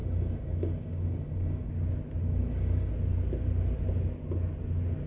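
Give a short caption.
Shaving brush working soap lather over the face in rhythmic strokes.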